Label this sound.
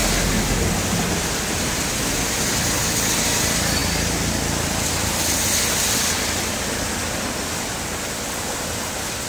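rushing water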